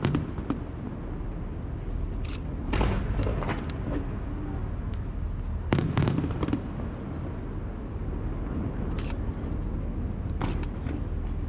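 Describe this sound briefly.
Aerial fireworks shells bursting.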